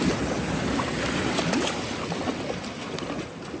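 Sea waves washing on the shore as a steady rushing noise, with some wind on the microphone, easing slightly near the end.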